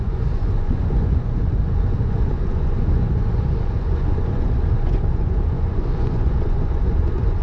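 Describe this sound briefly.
Steady wind rush on a handlebar-mounted action camera's microphone, with road noise from a road bike's tyres rolling on wet tarmac.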